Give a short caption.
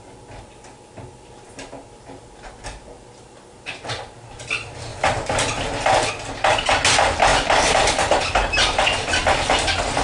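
Metal honey extractor spinning frames of honeycomb.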